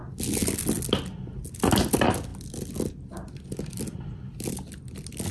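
Rustling and clinking of a double-strand necklace being handled and arranged, in two main bursts with a sharp click about half a second in, the louder burst about one and a half seconds in, then a few faint ticks.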